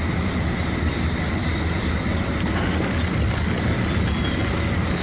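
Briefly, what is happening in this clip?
Insects trilling in a steady, unbroken high-pitched chorus over a faint low background rumble.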